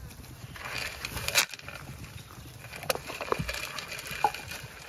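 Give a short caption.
A flock of Zwartbles sheep running up and crowding at a feed trough: hooves scuffling and clattering, jostling and eating at the trough, with scattered sharp knocks.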